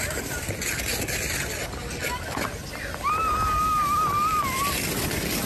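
A voice in the distance holds one long, high 'woo' call for about a second and a half, starting past the middle, over steady outdoor background noise.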